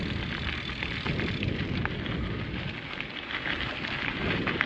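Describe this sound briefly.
Vehicle tyres crunching and crackling over a loose gravel track while driving, with the engine running underneath.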